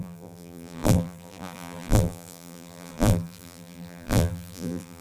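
Heavy blows striking a car's body, heard from inside the cabin: six loud thuds about a second apart, the car being beaten by a crowd surrounding it.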